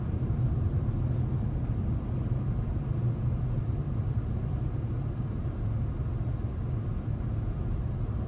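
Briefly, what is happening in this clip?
A car on the move, with a steady low rumble of engine and road noise.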